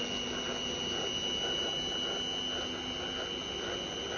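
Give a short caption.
Electric mixer whisking eggs with its twin beaters, a steady motor whir.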